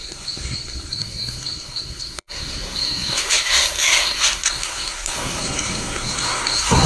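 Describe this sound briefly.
Outdoor nature ambience.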